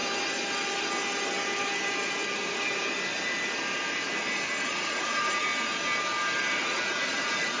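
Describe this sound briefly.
CNC machining center milling AL6061 aluminium: the spindle at 8,000 rpm drives a 10 mm flat end mill through a contour cut under coolant, giving a steady whine of several high pitches over a hiss.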